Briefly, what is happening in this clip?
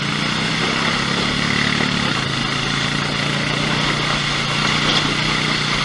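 A side-by-side UTV engine running steadily as it tows a kayak, heard muffled through a GoPro's closed housing, its pitch drifting slowly up and down. A few sharp knocks come through over it.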